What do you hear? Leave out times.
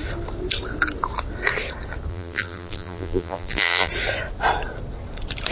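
A person biting and chewing crispy-battered fried chicken, close up: a dense run of crackling crunches from the crust breaking between the teeth, with one louder crunch late on.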